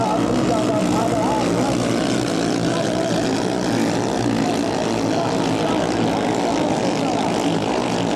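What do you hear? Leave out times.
Several ketinting longtail racing boat engines of the 6–7 horsepower class running flat out, a continuous buzzing drone of overlapping engines whose pitches waver up and down.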